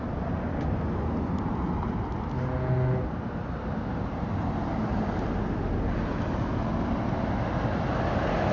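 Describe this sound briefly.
Road traffic passing close by: a heavy truck's diesel engine running loud as it approaches and goes past.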